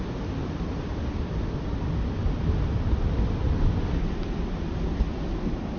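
Steady rushing of ocean surf mixed with wind buffeting the microphone, which adds a low rumble, plus a few soft knocks.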